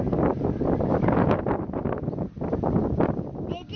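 Wind buffeting the microphone: a loud, gusty, uneven rumble.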